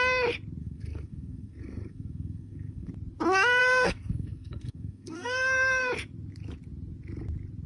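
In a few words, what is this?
cat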